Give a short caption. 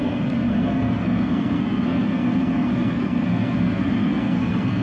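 PVC artificial marble sheet extrusion line running: a loud, steady machine hum with faint steady high whines above it.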